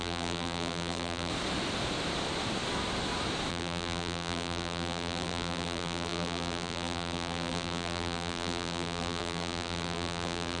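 Steady rush of a waterfall, an even hiss of falling water with no breaks.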